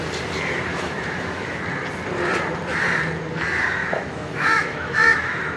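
Harsh bird calls repeated every half second to a second, the two loudest about four and a half seconds in.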